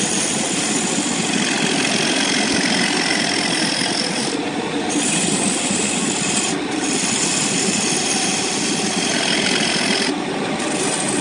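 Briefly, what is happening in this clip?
Wood lathe spinning a wooden workpiece while a tool is held against it: a steady rough rubbing noise with brief breaks.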